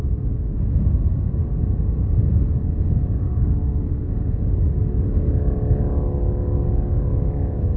Norton Triumph passing Bikehochzwei, Heidestr. 20b, 10557 Berlin